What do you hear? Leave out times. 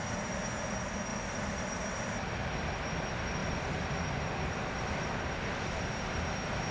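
A high-speed jetfoil's gas turbine engines running steadily alongside the pier: an even, loud rush with a thin, steady high whine.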